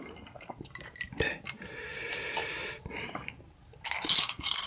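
Someone sipping and swallowing beer from a glass, with a breathy rush of air about two seconds in and a cluster of sharp clicks near the end.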